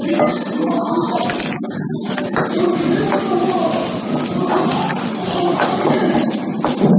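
Spice masala (chilli powder, pepper-cumin powder, garam masala, cornflour) being stirred with a little water into a paste in a glass bowl: soft wet mixing noise with scattered light clicks against the glass, and a louder stretch of mixing near the end.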